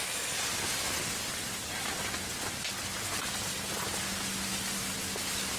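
Steady hiss of wind-driven snow pelting an ice-fishing shelter, under a faint steady hum, with a sharp click just before three seconds in and a couple of lighter ticks after it.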